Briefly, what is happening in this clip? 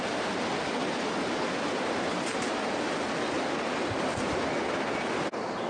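Steady woodland ambience: an even outdoor hiss with no clear single source.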